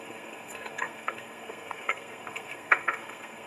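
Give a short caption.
Metal fork and spoon clinking and scraping against ceramic soup bowls during eating, in scattered sharp clicks.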